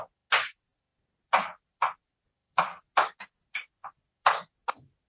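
Chalk writing on a chalkboard: a run of about a dozen short scrapes and taps with brief pauses between them.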